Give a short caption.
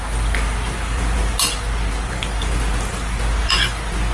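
A metal spoon clinking against a ceramic soup bowl while scooping and stirring, about five light clinks spread out, over a low steady hum.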